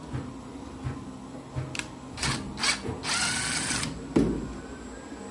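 Handling noise of tools at the metal front panel of an industrial tumble dryer: a few sharp metallic clicks, a rattling scrape lasting under a second, then a single thump, as the front top cover is being opened.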